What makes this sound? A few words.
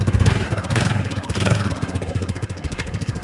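engine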